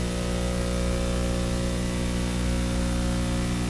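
Steady electrical mains hum with a stack of evenly spaced overtones, over a faint hiss.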